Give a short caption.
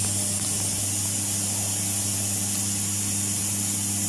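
50-watt CO2 laser cutter at work: a steady hiss of air from the dual air assist at the laser head over a steady electrical hum of its fans and pumps.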